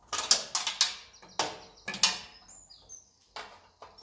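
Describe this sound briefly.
Metal clinks and taps of a socket and wrench being fitted to a bolt on a tractor's radiator bracket.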